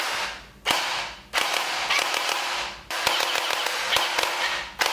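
Battery-powered toy SCAR-L gel blaster firing water-gel beads on full auto: about five bursts of rapid shots, each a second or so long, with short gaps between.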